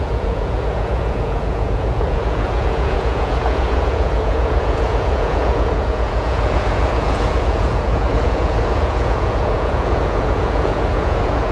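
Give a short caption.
Container ship passing close by, its engines and onboard machinery giving a steady deep drone with a constant hum.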